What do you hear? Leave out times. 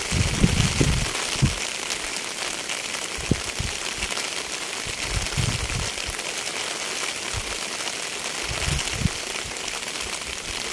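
Steady rain falling, an even hiss, with short low thumps or rumbles now and then.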